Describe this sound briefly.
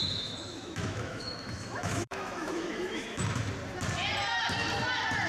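Basketball game sounds in an echoing school gym: the ball bouncing on the hardwood court and voices shouting and calling out throughout.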